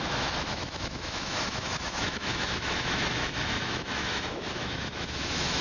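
Strong wind buffeting the microphone aboard a boat under way on open water, with waves splashing and a low, steady engine drone underneath.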